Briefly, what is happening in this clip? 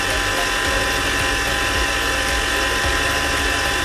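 Electric mixer running steadily with a constant whine, beating cream cheese and sugar for a cheesecake filling.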